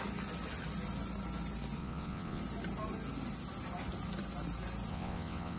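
Insects buzzing steadily in a high, unbroken band, with a low steady hum underneath.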